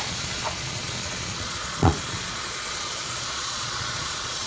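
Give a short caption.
A soapy sponge squeezed and squished in a sink full of shaving-cream lather, with wet clicks and squelches.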